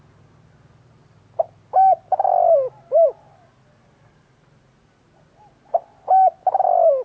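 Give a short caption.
Male spotted dove giving its fighting challenge coo, the call used to provoke wild males.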